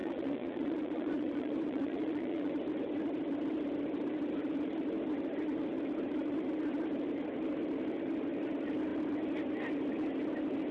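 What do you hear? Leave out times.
Jet airliner cabin noise in flight: a loud, steady drone of the engines and airflow, heard from a window seat.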